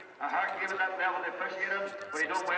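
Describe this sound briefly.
A man making a speech over a public-address system.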